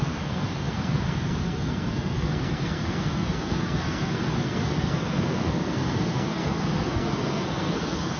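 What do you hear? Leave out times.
Heavy ocean surf breaking and foaming over rocks.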